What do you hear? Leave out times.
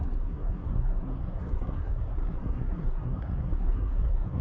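Steady low road and engine rumble of a car being driven at speed, heard from inside the cabin.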